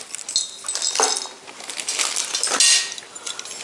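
Chrome lockable deck filler caps handled in the hands: a few light metallic clinks and clicks. The loudest comes near the end of the third second, with a short ring.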